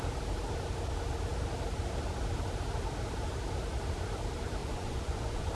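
Steady low outdoor rumble with a faint hiss above it, like distant traffic noise or wind on the microphone; no bird calls stand out.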